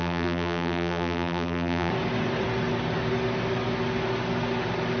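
Microwave oven running with a steady electrical hum, shutting off right at the end.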